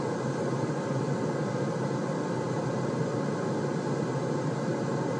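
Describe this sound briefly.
A steady, loud white-noise track: one continuous, even rush, heaviest in the low and lower-middle range.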